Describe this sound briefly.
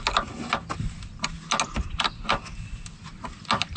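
Ratchet wrench with an 8 mm socket clicking in short uneven runs as it tightens a nut on a truck battery's cable terminal.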